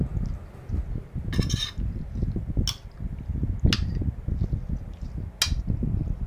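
Metal spoon mixing raw pork pieces with their seasoning in a plate: soft, irregular thuds of the meat being turned, a short scrape about one and a half seconds in, and the spoon clinking against the plate three times.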